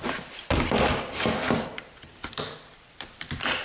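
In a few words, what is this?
chainsaw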